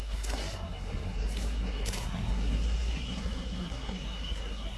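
A heavy truck's diesel engine running steadily, rising in speed about one and a half seconds in and easing back near the end, with a faint high whine on top in the second half.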